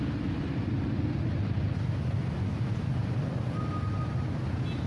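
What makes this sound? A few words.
road traffic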